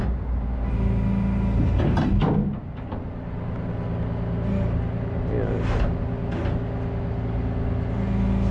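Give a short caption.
Rollback tow truck running with its bed hydraulics, a steady pitched hum that swells and eases in stretches as the bed is worked.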